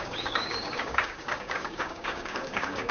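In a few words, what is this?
applause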